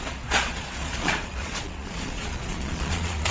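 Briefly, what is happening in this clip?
Clear plastic bag crinkling and rustling as the boat's paddle sections are pulled out of it, with several sharp crackles at irregular moments.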